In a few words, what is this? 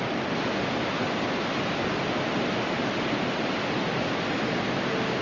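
rushing water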